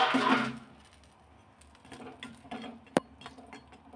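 Steel utensil clinking and scraping against a steel bowl, with a loud clatter right at the start and a single sharp clink about three seconds in.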